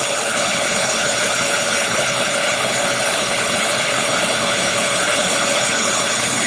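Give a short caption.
Steady whooshing air noise of a running electric blower motor, with a constant hum underneath and no change in speed.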